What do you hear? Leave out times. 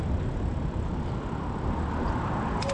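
Steady rushing wind-and-road noise while riding a mountain bike.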